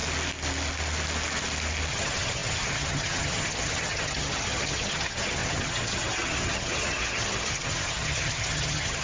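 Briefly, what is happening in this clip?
Steady rain falling on wet paved ground and puddles, with a few sharper drip ticks.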